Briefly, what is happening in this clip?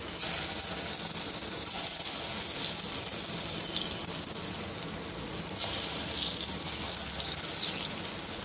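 Hot oil in a kadai sizzling as small balls of jackfruit and rava batter deep-fry, a steady high hiss that swells in steps several times as more balls go in.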